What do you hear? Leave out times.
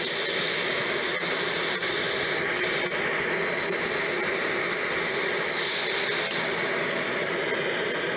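Aircraft jet turbine running steadily on the ramp: an even hiss with a high whine.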